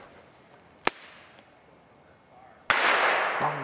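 Small fireworks going off: a single sharp crack a little over half a second in, then a much louder blast about two and a half seconds in whose crackling noise trails off.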